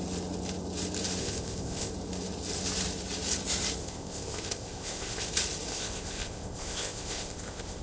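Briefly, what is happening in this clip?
A moose chewing and tearing at a birch broom, with leafy twigs rustling and crunching in a steady run of small crackles.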